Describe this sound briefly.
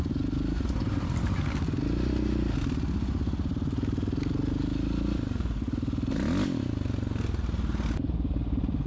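Quad (ATV) engine running loud while riding, the revs rising and falling with the throttle.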